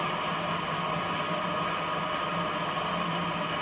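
Stepper-motor-driven rotor of a mechanical television with four spinning LED strips, running at steady speed: an even whirring hum with several held tones.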